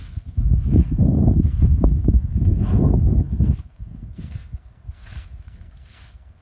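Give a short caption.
Broom sweeping dry leaves off black plastic landscape fabric.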